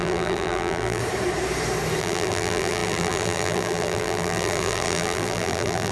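Taipei Metro (MRT) train, heard from inside the car: a steady rumble of wheels on the rails with a held whine over it.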